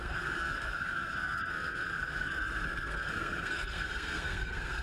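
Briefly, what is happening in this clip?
Steady rescue-helicopter noise heard from inside the cabin at the open door: a constant high whine over a continuous low rumble.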